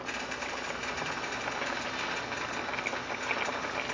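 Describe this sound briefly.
Pot roast sauce simmering in an uncovered pan.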